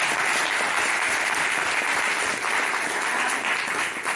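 Audience applauding, a dense clapping that starts to die down near the end.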